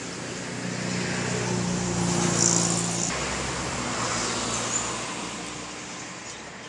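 A motor vehicle passing by on the road. The engine and tyre noise swells, is loudest about two seconds in, then fades away.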